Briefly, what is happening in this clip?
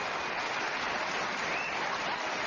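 Studio audience applauding steadily. The clapping breaks out all at once right after the introduction.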